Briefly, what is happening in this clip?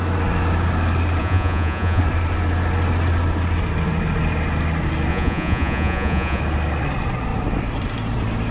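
Allis-Chalmers farm tractor engine running as the tractor drives along, its note stepping up and down several times with throttle changes.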